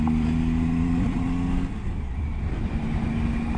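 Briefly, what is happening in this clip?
Triumph Tiger 800 XCA's three-cylinder engine pulling on the throttle on a gravel track, over a steady low rumble of tyres and wind.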